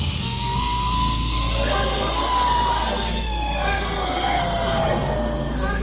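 A siren wail that holds and then slowly falls in pitch. From about two seconds in it is overlaid by the overlapping voices of a crowd.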